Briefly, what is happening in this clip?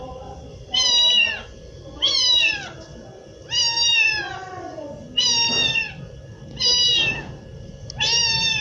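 A tabby cat meowing over and over.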